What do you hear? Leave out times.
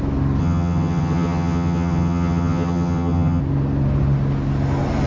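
Outboard motor running steadily under trolling power over the rush of the wake.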